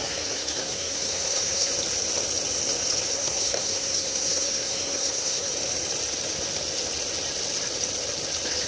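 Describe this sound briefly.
Homemade wood-pellet wood-gas camp stove burning strongly: a steady rushing hiss with a few faint clicks.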